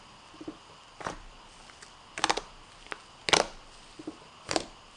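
Blue cloud slime made with Instant Snow squished and pressed by hand, giving several sharp crackling pops, the loudest about three and a half seconds in.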